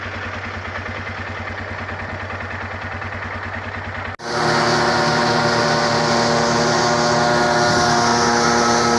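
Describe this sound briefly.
Steady drone of a combine harvester and the tractor running alongside it, with the combine's unloading auger pouring shelled corn into a grain cart, giving several steady machine tones over a noisy hiss.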